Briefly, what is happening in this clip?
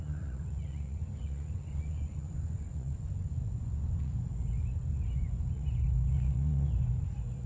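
Outdoor ambience.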